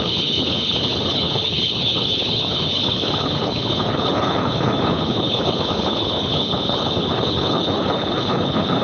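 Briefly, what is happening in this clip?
Steady noise of moving city traffic, mostly motorbike and car engines and tyres, heard from a moving car.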